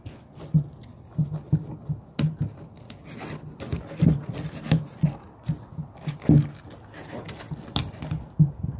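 Dry lower leaves of a pineapple crown being torn and snapped off by hand, a run of irregular tearing snaps and crackles, loudest about six and a half seconds in. The leaves are being stripped to bare the base of the crown for rooting.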